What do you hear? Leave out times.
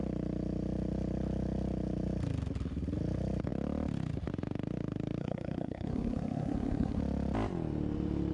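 Yamaha Raptor 700R sport quad's single-cylinder engine running under way over a rough dirt trail, its pitch rising and falling with the throttle, with rattle from the machine on the rough ground.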